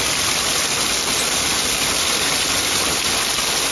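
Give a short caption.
Small rain-fed stream cascading and splashing down over rocks, a steady rushing of water.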